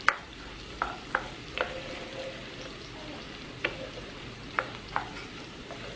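Guanciale, onion and garlic sizzling in a sauté pan while a wooden spoon stirs them, scraping and knocking sharply against the pan several times.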